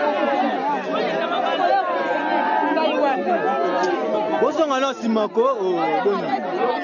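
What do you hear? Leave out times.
A crowd of mourners, many voices overlapping at once with no single speaker standing out.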